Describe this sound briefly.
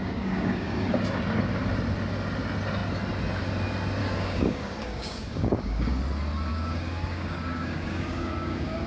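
Heavy diesel engines of dump trucks and wheel loaders running and changing revs several times, with higher squeals and a few sharp knocks from the machines working.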